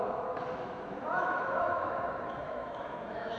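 Floorball players shouting and calling to each other on the court, echoing in a large sports hall. There are two bursts of calls, one at the start and one about a second in, then short high squeaks toward the end, with the knocks of play underneath.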